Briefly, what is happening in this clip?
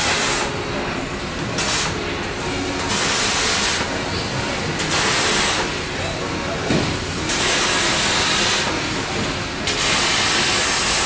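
Robotic MIG welding arc crackling and hissing in a series of welds.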